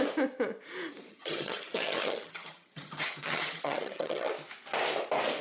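Ibizan hound scrabbling and playing on a hardwood floor: a string of irregular scrapes, knocks and scuffles from paws and an object being pushed around.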